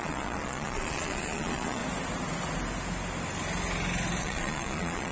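Steady road traffic noise: cars driving along a city road.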